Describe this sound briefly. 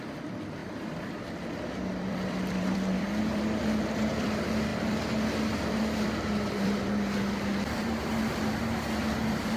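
Jet ski engine running at speed over wind and water noise.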